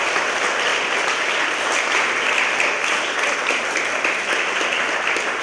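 Applause from a large crowd of adults and children, steady and dense clapping with no break.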